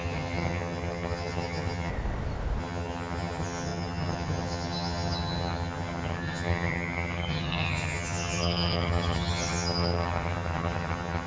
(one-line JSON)
{"title": "Suchsdorf forest, Kiel, Deutschland - Forest ambience with anthropophony", "date": "2020-04-12 18:15:00", "description": "Forest ambience with anthropophony, a horse and some people passing by, birds, wind in the trees, dog barking, distant traffic noise and bassy agricultural machinery. Zoom H6 recorder in-built xy microphone with furry wind protection.", "latitude": "54.35", "longitude": "10.07", "altitude": "17", "timezone": "Europe/Berlin"}